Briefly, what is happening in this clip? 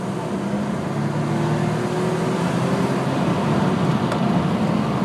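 Stock 2003 Toyota Camry engine, heard inside the cabin, revving up under full acceleration. Its pitch and loudness climb steadily toward about 6,000 rpm.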